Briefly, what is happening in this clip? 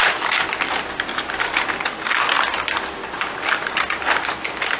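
Metallised anti-static shielding bag crinkling as it is handled and pulled off a motherboard.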